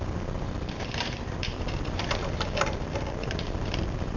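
Pieces of a snap-together plastic model airplane kit being handled, giving a scattering of light, irregular clicks and taps of plastic parts and small screws.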